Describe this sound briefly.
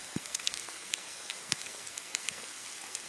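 Wet snowfall pattering on dry reeds, bare branches, the boardwalk and the open water of a wetland: a steady hiss made of many small ticks.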